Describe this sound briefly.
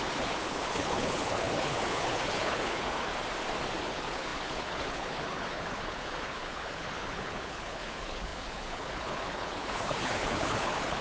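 Ocean surf.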